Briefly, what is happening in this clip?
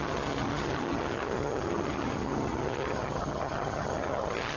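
Motorcycle engine running while riding, its pitch rising and falling with speed, under heavy wind buffeting on the microphone.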